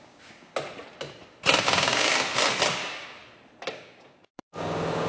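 Pneumatic impact wrench hammering a truck's wheel lug nuts loose in a rapid rattle for about a second and a half, then dying away. Near the end a steady mechanical hum starts.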